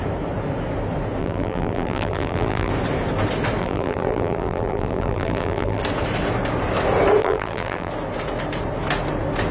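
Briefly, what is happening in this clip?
Steady rumbling noise heard from the bridge of a cargo ship pitching through heavy seas.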